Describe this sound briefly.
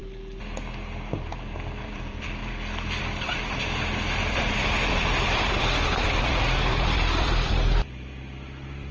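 Jeep Compass Trailhawk SUV driving off-road over a dirt and leaf-strewn track.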